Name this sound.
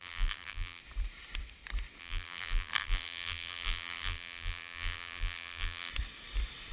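footsteps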